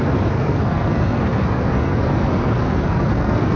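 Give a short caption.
Yamaha X-MAX 250 scooter's single-cylinder engine drone and wind rush while cruising at a steady speed: a loud, unbroken, low-heavy rush with no change in pitch.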